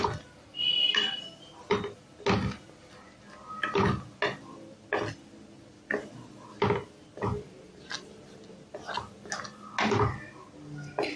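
Wooden spatula stirring thick semolina halwa in a metal kadai, knocking and scraping against the pan in faint, irregular clicks about one or two a second.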